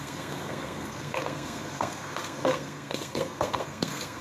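Hands mixing dry gram flour and rice flour with spice powders in a bowl: irregular light taps and clicks of the hand working the powder against the bowl, over a low steady hum.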